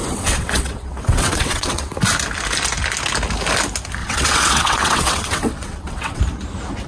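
Crinkling and rustling of junk and debris close to the microphone, with scattered knocks; the loudest is a sharp knock about two seconds in, and a longer stretch of rustling follows around four and a half seconds in.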